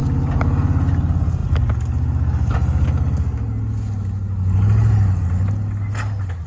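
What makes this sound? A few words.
truck engine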